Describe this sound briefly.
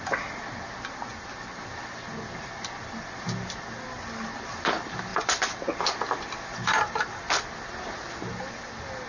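Pliers and a small circuit board handled on a wooden desk: scattered light clicks and metallic clatter.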